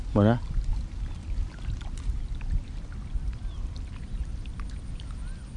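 Low, uneven rumble of wind on the microphone at the water's edge, with a short spoken word about half a second in and a few faint ticks and chirps.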